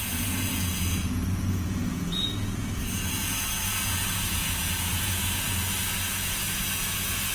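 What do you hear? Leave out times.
Hot-air rework station blowing with a steady hiss and a faint whine while the replacement charging jack is soldered onto a phone's charging board.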